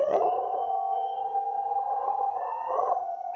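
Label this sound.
dog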